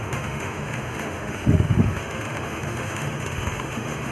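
Steady rushing of a gas stove burner on high flame, with light sizzling as butter is brushed onto chicken charring on a wire rack over the flame. A short low rumble comes about two seconds in.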